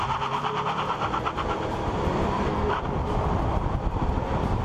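Ford Mustang EcoBoost with a 2.3-litre turbo four-cylinder, driving at speed and heard from a camera mounted low on its side by the front wheel: tyre, road and engine noise together. A fast rhythmic pulsing runs through the first three seconds, then stops suddenly, leaving a steadier rush.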